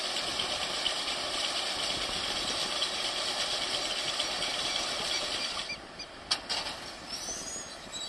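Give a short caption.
Massey Ferguson 4299 tractor's diesel engine running steadily under load while pulling a John Deere 592 round baler picking up and baling alfalfa.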